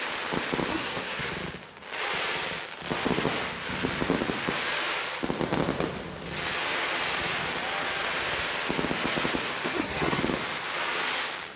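Fireworks display: aerial shells bursting in rapid succession with dense crackling from gold glitter stars. There are a few brief lulls along the way.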